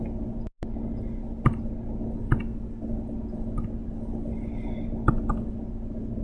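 Computer mouse clicking: about five single sharp clicks, spaced a second or so apart, over a steady low hum. The sound cuts out completely for an instant about half a second in.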